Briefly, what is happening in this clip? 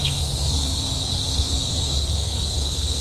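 Steady high-pitched chorus of insects.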